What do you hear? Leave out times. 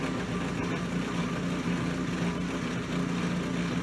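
Shoe repair finishing machine's motor running with a steady hum.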